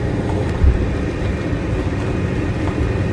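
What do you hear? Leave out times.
Beaten egg hitting a hot oiled frying pan and sizzling.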